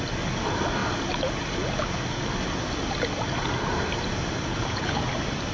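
Steady rushing of a river pool fed by a waterfall, picked up right at the water's surface, with a few faint short ticks scattered through it.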